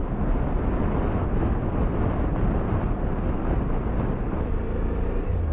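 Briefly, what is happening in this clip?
Motorcycle under way: a steady rush of riding noise and wind over the microphone.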